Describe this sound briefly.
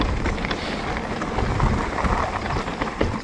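Commencal Méta mountain bike riding down a rough trail: a continuous, irregular clatter of tyres and frame knocking over rocks and roots, over a steady low rumble.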